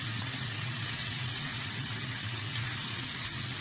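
Prawns shallow-frying in hot coconut oil, sizzling steadily.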